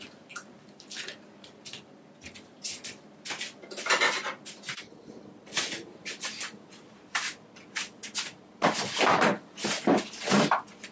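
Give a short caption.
Kitchen handling sounds: a string of separate clicks, clinks and knocks of cups, glassware and utensils.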